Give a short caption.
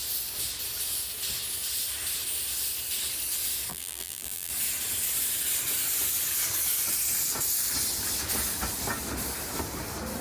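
Narrow-gauge steam locomotive coming past.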